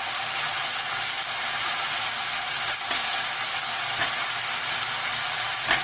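Fried chicken pieces sizzling in Manchurian sauce in a kadhai, a steady hiss, while a steel spoon stirs them with a few light clicks against the pan, the sharpest near the end.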